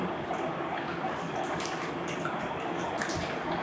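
A person chewing a piece of chocolate: a few faint, wet mouth clicks over a steady background hiss.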